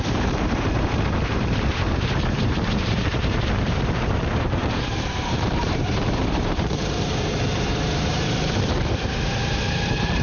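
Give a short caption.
Sodi rental kart engine running at racing speed, its pitch rising and falling through the corners, with wind rushing over the onboard microphone.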